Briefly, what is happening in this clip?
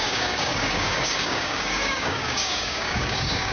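Garbage truck's diesel engine revved in neutral, its pitch climbing and falling back several times over a steady idle. Sharp clicks and short knocks come in between the revs.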